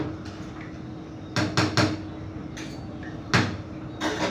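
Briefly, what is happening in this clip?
A metal spoon clinking and knocking against a metal cooking pot on the stove, in several sharp clatters.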